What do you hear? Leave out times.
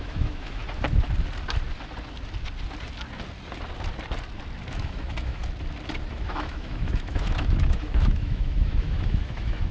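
A mountain bike ridden fast over dry, rocky dirt singletrack: wind buffeting the microphone as a heavy rumble, with tyres crunching over dirt and many short rattles and clicks from the bike as it goes over bumps.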